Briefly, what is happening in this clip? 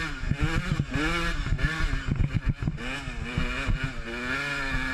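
Yamaha dirt bike engine revving up and down over and over as the bike climbs a rough, sandy trail, with frequent short knocks and rattles.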